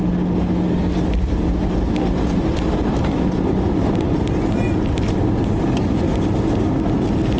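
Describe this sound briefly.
Airbus A320-200 on its landing roll, heard from the cabin over the wing: a loud, steady roar of the jet engines together with the rumble of the wheels on the runway.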